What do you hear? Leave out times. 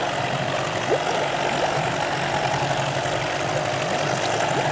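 Trailersailer's outboard motor running steadily under way at a constant speed, with an even rush of water and air alongside.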